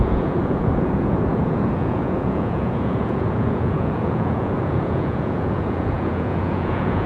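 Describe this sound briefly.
Twin-engine jet airliner's engines running as it rolls away down the runway, a steady jet noise that holds at much the same level throughout.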